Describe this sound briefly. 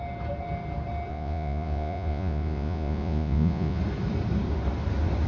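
Keihan 600 series two-car train (cars 611-612) pulling into the station.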